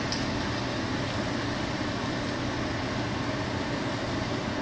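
A ventilation fan running: a steady whir with a constant low hum that does not change.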